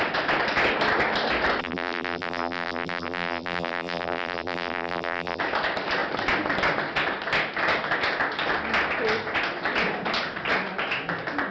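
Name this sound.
audience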